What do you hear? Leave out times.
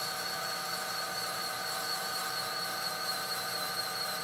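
Winona seat and guide machine's spindle running while a core drill reamer cuts dry through an old valve guide in a cylinder head: a steady machining whine with a high, slightly wavering squeal over it.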